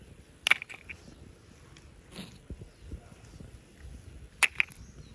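Sharp little clicks and taps of a hard plastic toy figure being handled and picked at by hand. There is one loud click about half a second in with a couple of lighter ones after it, and a quick double click near the end, over a low background rumble.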